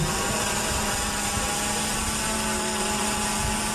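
DJI Mavic Air 2 quadcopter's propellers humming overhead as it hovers and slowly descends: a steady drone hum with several faint held tones.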